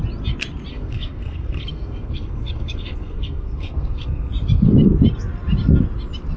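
Many small birds chirping and twittering in a busy, steady chorus. Two short, low, muffled bumps come about four and a half and five and a half seconds in.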